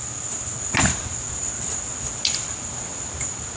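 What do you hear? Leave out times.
A few short, sharp knocks and thumps.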